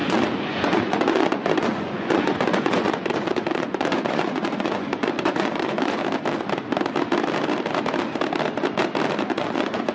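Fireworks display: aerial shells and ground effects bursting in a dense, unbroken barrage of rapid bangs.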